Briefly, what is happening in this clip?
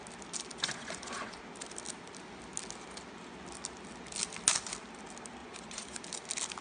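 Clear plastic bags crinkling and crackling as hands pull and unwrap them.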